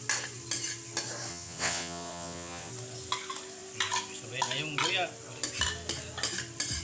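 Spatula scraping and stirring chopped onion and garlic as they sauté in oil in a wok, with a steady sizzle. The scrapes come at about two a second.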